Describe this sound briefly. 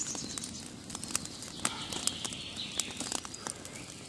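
Wood fire burning inside a stone-built fireplace, crackling with irregular sharp pops as damp wood catches.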